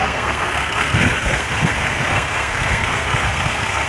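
Steady roadside background of vehicle engine noise, with faint distant voices about a second in.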